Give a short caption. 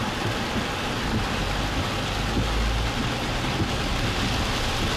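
Heavy rain falling steadily during a thunderstorm, with a low rumble underneath.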